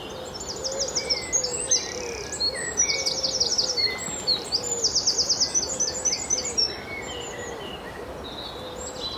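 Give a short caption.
Songbirds singing in the morning chorus.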